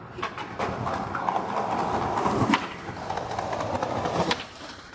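Skateboard wheels rolling on concrete, with several sharp board clacks and a loud smack about five seconds in.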